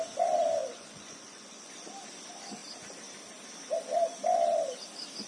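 A dove cooing in short repeated phrases, a couple of quick notes followed by a longer, slightly falling one; a phrase near the start, a fainter one in the middle, and a louder one about three and a half seconds in.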